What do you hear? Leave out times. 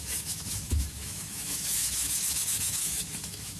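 Gloved hands rubbing and shifting thick foam sponge slabs against each other and the stainless steel sink, a steady scratchy rubbing.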